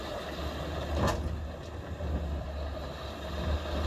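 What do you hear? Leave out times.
Heavy diesel earthmoving machinery, dump trucks and bulldozers, running at work with a deep steady rumble.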